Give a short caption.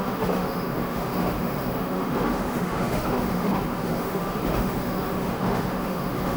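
JR Kyushu 813 series electric multiple unit running at steady speed, heard inside motor car MoHa 813-1003.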